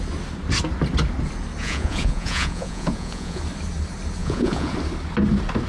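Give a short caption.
A boat's outboard motor running low and steady under wind noise, with a few short splashes and knocks as a Chinook salmon is netted alongside the boat.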